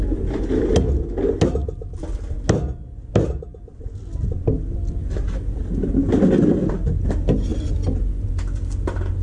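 Knife blade knocking on a wooden chopping board while cutting garlic: scattered sharp knocks at irregular intervals.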